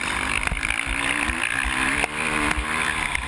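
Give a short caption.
KTM SX-F 350 single-cylinder four-stroke motocross engine at race pace, revving up and falling back over and over as the rider works the throttle and gears, heard through a GoPro housing with wind noise and knocks from the bumps.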